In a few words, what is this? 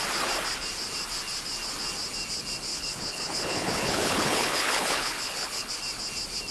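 waves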